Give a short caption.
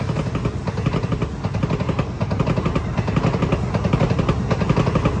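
WDP4D diesel locomotive passing at speed.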